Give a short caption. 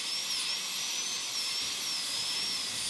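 High-speed dental handpiece running faintly as it cuts back an amalgam filling, a thin high whine that wavers up and down in pitch over a steady hiss.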